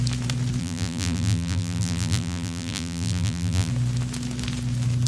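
Vinyl record surface noise from a turntable stylus in the groove: irregular crackles and pops scattered over a soft hiss, with a steady low hum underneath.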